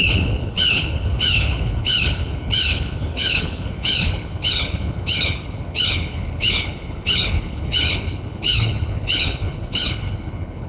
Sound effects > Animals
Birds of Prey - Red-shouldered Hawk
Recorded with an LG Stylus 2022, this red-shouldered hawk calls in flight.